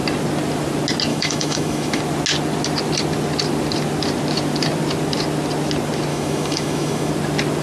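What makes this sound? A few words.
switch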